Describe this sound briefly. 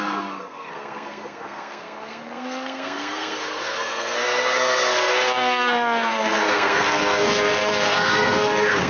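An RC aerobatic Extra's GP 123 model engine and propeller running in flight. The pitch rises and falls with throttle and the plane's passes.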